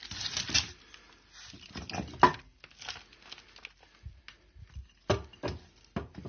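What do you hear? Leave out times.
Handling noise from hands moving and gripping moped parts close to the microphone: irregular rustling and scraping with knocks and light clinks.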